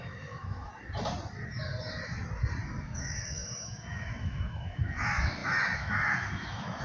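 Crow cawing: one harsh call about half a second in, then three quick caws in a row about four and a half seconds in.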